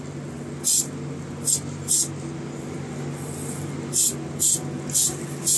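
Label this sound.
spray can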